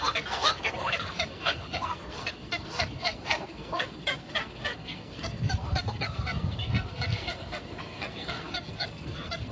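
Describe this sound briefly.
Many birds calling at once: a continuous, dense run of short, quick, downward-sliding chirps.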